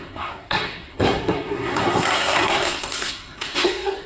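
Steel inner handbrake cable being ripped out of its outer sheath: a couple of knocks, then a rasping, rattling slide of about two seconds as the wire runs out of the housing.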